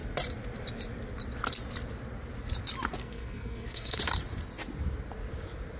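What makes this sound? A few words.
ratchet strap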